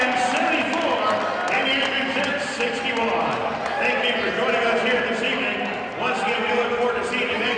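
A man's voice talking continuously over the sounds of a basketball game in an arena, with a ball bouncing on the hardwood court.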